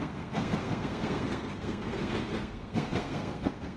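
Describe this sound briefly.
Autorack freight cars rolling past: a steady loud rumble and clatter of steel wheels on the rails.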